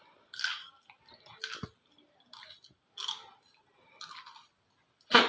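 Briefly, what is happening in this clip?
A person chewing a whole raw green chilli.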